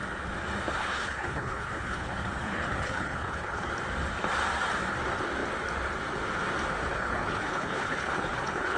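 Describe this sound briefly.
Kawasaki Ninja 250's parallel-twin engine pulling hard.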